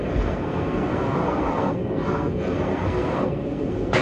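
A person blowing by mouth onto wet pour paint, a breathy rush of air pushing the paint out across the canvas: one long blow, then two shorter ones near the end.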